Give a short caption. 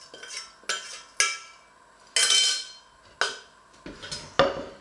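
A metal spoon scraping and clinking against a stainless-steel saucepan as its contents are scraped out onto a ceramic plate, with knocks of pan and plate on a wooden board.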